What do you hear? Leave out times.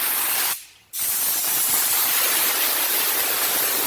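Steam car-wash wand jetting steam in a steady hiss as it cleans a car.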